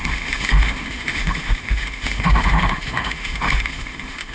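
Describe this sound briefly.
Bike trailer rolling along a paved path: a steady low rumble from its wheels with irregular bumps and rattles.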